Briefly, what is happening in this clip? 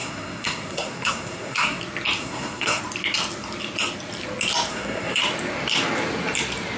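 Chewing a mouthful of tortilla wrap close to the microphone.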